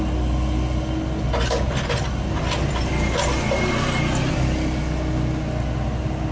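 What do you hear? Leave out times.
Komatsu hydraulic excavator's diesel engine running steadily, with a hydraulic whine that comes and goes as the boom and bucket move. Sharp knocks sound several times as the bucket works the soil.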